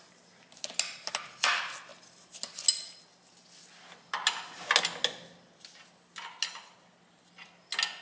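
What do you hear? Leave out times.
Steel wrench clinking against the fuel-line fitting of a Cummins 6BT diesel as it is tightened by hand.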